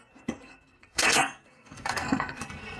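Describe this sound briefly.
Cordless brad nailer tacking pine cleats.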